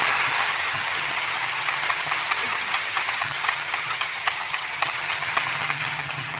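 Large audience applauding steadily as a speaker is welcomed, the clapping dying away near the end.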